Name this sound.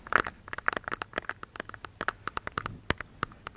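plastic tapping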